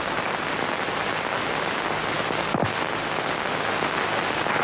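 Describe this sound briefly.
Steady hiss of an old film soundtrack, with a few short sharp clicks.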